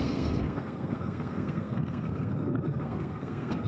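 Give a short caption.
Wind buffeting the microphone on a moving motorcycle, a dense, gusty rumble, with the motorcycle's running and a thin steady whine underneath.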